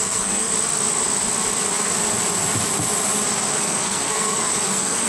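Honeybees buzzing steadily around an open hive's top bars, with a thin, steady high-pitched whine throughout.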